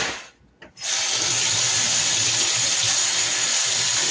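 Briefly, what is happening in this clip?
Ice poured from a plastic bag into a plastic immersion-blender cup, a long rattling rush of small ice pieces.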